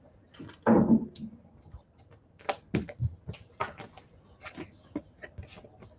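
Trading cards being handled: an irregular run of short clicks and taps as cards are slid, set down and picked up, with one louder brief rustle about a second in.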